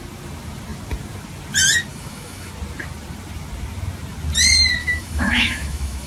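A young kitten mewing faintly: about five short, high-pitched mews, spaced one to two seconds apart.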